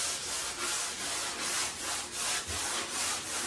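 3M 120-grit sanding sponge rubbed by hand over dry primer on a drywall wall, in quick back-and-forth strokes, about three a second. This is a light sanding between coats to knock down any specks or bubbles in the primer.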